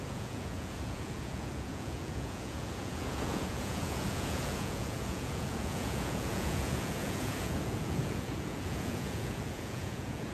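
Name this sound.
ocean waves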